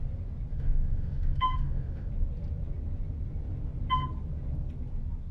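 1909 Otis elevator car travelling in its shaft: a steady low rumble, with two short high beeps about two and a half seconds apart. The rumble fades near the end as the car slows.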